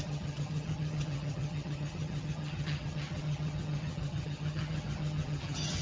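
Factory machinery running steadily, with a low hum and a fast, even pulse. A hiss joins in near the end.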